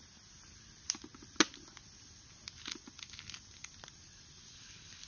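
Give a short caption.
Wood campfire crackling with a steady hiss and scattered sharp pops.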